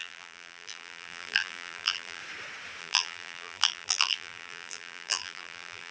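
A metal spoon clinking against a ceramic bowl while a cucumber, tomato and onion salad is tossed. The clicks are sharp and irregular, about one a second, over a steady hiss.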